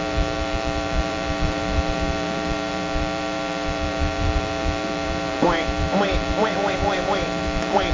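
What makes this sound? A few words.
mains hum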